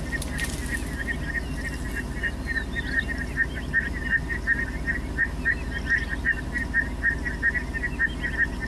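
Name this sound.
bird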